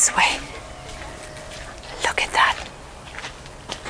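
Two short, faint whispered or murmured phrases of speech, one right at the start and one about two seconds in, over quiet open-air background.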